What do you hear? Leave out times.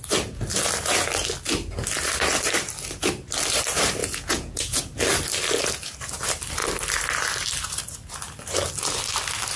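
Hands stretching, folding and squeezing a sticky slime mixed with foam beads: dense crackling, with sharp sticky pops and clicks.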